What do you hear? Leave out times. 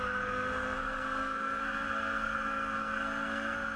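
Single-seater racing car's engine heard close from on board at full throttle, its pitch climbing through the revs and dropping sharply at each upshift, several times over.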